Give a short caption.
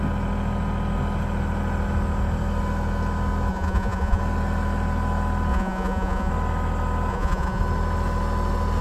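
Kubota L3901 compact tractor's three-cylinder diesel running steadily at about 1700 rpm in low gear while its front loader pushes a pile of wood chips, with a steady whine over the engine.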